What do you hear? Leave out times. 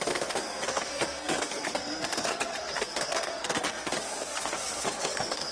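Firecrackers going off in many rapid, irregular bangs over a steady dense noise from a stand full of burning flares.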